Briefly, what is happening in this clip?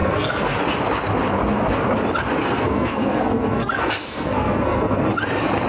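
Train cars rolling directly over the camera between the rails: a loud, steady rumble and rattle of steel wheels on the rails, with clicks and short high squeaks.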